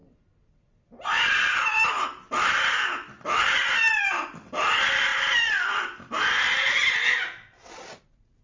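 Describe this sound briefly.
A cat yowling during mating.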